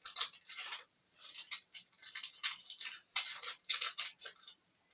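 Small plastic packet crinkling and rustling as it is handled and opened: a quick, irregular series of short crackly rustles with brief pauses.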